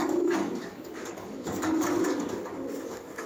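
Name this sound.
pigeon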